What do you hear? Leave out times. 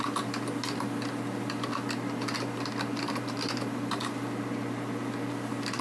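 Typing on a computer keyboard: an irregular run of key clicks over a steady low hum.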